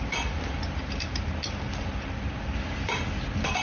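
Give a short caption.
Small metal parts clinking and tapping as a bolt and nut are fitted by hand into a steel bracket: scattered sharp clicks over a steady hiss.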